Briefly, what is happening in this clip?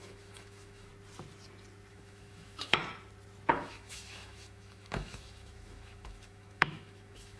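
Kitchen work: irregular light knocks and clinks of utensils or dishes on a work surface, about fifteen spread unevenly through the span, over a faint steady hum.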